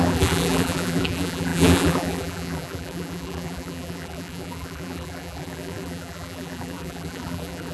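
Rustling noise for about two seconds, the loudest near the two-second mark, then a steady even hiss of background noise through a phone's microphone.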